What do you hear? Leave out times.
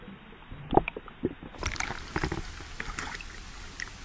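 Muffled underwater sound of a hooked bass being reeled toward the surface: low rumbling with a couple of sharp knocks.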